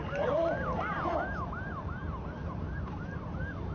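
A siren sounding a fast yelp, its pitch sweeping up and down about three to four times a second and growing fainter.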